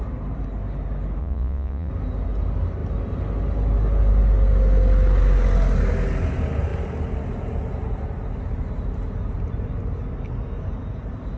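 Street traffic: a steady low rumble, with a vehicle passing by that swells to its loudest about three and a half to five and a half seconds in, its faint whine falling slightly as it goes.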